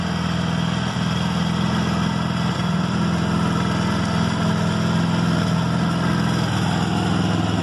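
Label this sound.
lawn mower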